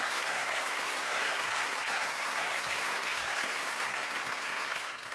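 Theatre audience applauding, a dense, steady clapping that begins to die down near the end.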